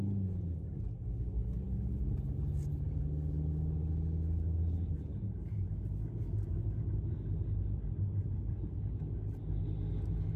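Car engine and road rumble heard from inside the cabin while driving. A steady low engine note holds for the first five seconds or so, then gives way to a rougher tyre-and-road rumble.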